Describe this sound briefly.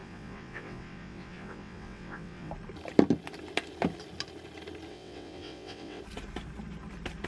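Kitchen handling sounds while beef steaks on a stainless steel tray are seasoned: pepper and dried basil shaken from their containers over the meat.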